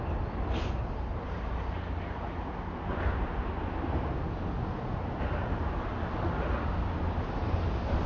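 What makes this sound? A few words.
boat motor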